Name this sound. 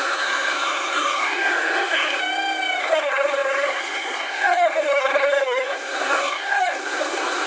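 drill press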